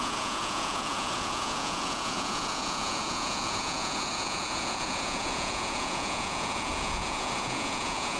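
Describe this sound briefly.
Rainwater overflowing a dam's spillway: a steady, loud rush of falling water.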